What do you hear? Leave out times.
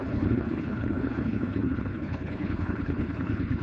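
Triumph Scrambler 1200 XC's 1200 cc parallel-twin engine heard from the rider's seat.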